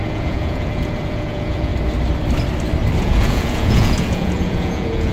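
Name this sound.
bus engine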